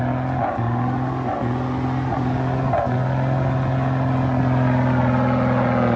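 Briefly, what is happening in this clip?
Bus diesel engine revving hard and easing off over and over, working to drive the bus out of mud.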